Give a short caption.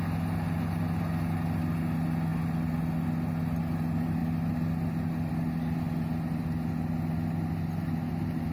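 Engine of a small rice combine harvester running steadily while it harvests.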